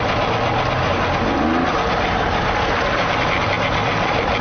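Outboard engines of an RNLI inflatable lifeboat running at low speed, heard as a steady loud rush with a short rise in engine pitch about one and a half seconds in.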